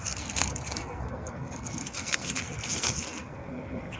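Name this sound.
cat rustling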